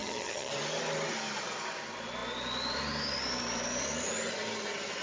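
Rock-crawler buggy's engine revving hard under load as it climbs a rock step, the revs rising and falling again and again. A high whine rises and falls along with it.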